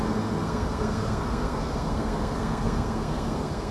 Boule et Bill, Jette, Belgique - Waiting at the bus stop
Cars, a little wind.
Région de Bruxelles-Capitale - Brussels Hoofdstedelijk Gewest, België / Belgique / Belgien, July 2022